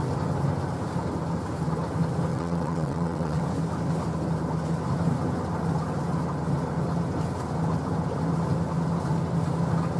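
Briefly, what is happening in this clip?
A small sailing boat's motor running steadily, pushing the boat slowly along.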